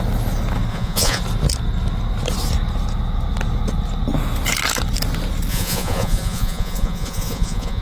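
Camping gear being picked up and handled: a few scattered knocks, the sharpest just under two seconds in, and a short crinkling rustle around five seconds in.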